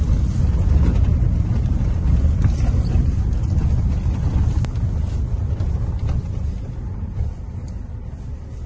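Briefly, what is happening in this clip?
Low rumble of a car on the move, heard from inside the cabin: road and wind noise.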